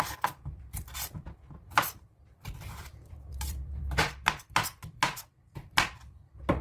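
Kitchen knife chopping cucumber on a bamboo cutting board: a run of sharp, irregular knocks as the blade cuts through and meets the wood, about two a second, with a short lull partway through.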